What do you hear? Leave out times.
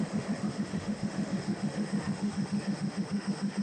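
Diesel locomotive engine running with a rapid, even throb.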